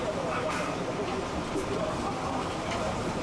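City bus interior while riding: steady engine and road noise, with faint conversation among passengers underneath.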